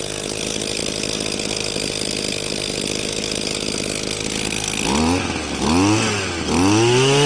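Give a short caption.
Mitsubishi TL26 brush cutter's 26 cc two-stroke engine on a test run.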